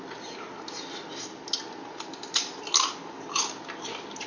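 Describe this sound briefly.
Xxtra Flamin Hot Doritos tortilla chips being bitten and chewed, crisp crunches in clusters with quieter chewing between.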